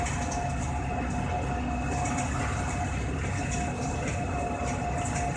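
Electric airport train running at speed, heard from inside the carriage: a steady low rumble with a thin, steady whine above it.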